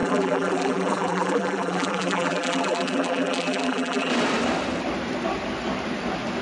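O gauge model trains rolling along three-rail track: a steady rattling rumble of wheels on rails, which turns quieter about four and a half seconds in.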